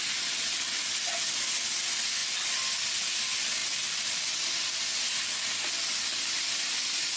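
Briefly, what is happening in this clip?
Italian sausages, onions and green peppers sizzling steadily in a cast iron skillet over a fire pit, with a few small pops.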